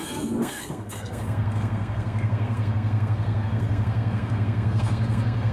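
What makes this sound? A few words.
diesel locomotive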